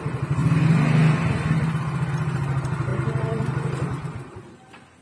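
Motor scooter engine idling with a steady low pulse, briefly louder about a second in, then switched off about four and a half seconds in.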